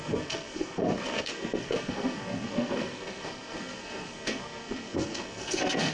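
Scattered light knocks and thumps over a steady hiss, with a stronger knock about a second in and a quick cluster of louder bumps and rustling near the end.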